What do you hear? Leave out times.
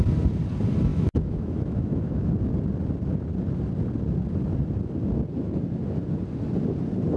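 Heavy wind rumble on the microphone from a motorboat running across open river water.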